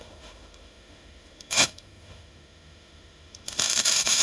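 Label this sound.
MIG welder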